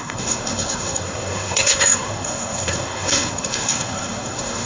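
Light clinks and knocks of kitchen containers and utensils being handled, with one sharper knock a little under two seconds in, over a faint steady low hum. No blender motor is running.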